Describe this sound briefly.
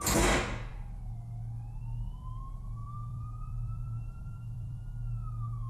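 A faint siren wailing, slowly rising and falling in pitch, over a steady low hum.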